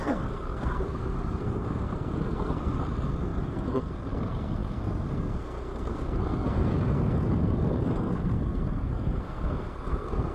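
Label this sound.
motorcycle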